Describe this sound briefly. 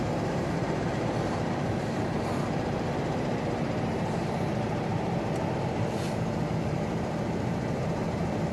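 Heavy diesel truck heard from inside the cab, loaded with a stone block and rolling down a steep mountain grade: a steady engine drone with road noise.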